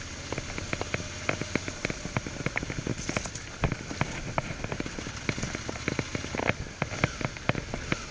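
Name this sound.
motorcycle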